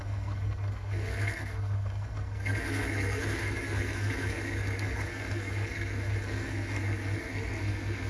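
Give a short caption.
Myford ML7 lathe running with a steady hum while a turning tool cuts along a quarter-inch hex bar.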